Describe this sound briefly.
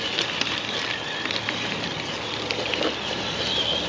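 A 1/10 scale RC crawler's electric motor and gear drivetrain whirring steadily as it crawls the course, swelling and easing with the throttle. A few sharp knocks come just before the whirring sets in.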